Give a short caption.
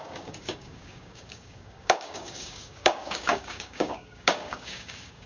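Big hand-forged knife, made from a tractor's disc plough, chopping green bamboo against a wooden plank.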